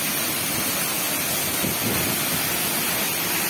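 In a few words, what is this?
waterfall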